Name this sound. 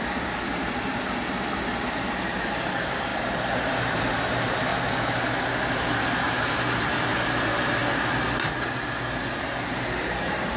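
mechanical hum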